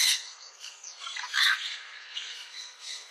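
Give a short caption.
Parrot squawking.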